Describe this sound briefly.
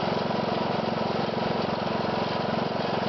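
Riding lawn mower's 12.5 hp Briggs & Stratton single-cylinder engine running steadily while the mower drives along a road, loud and close.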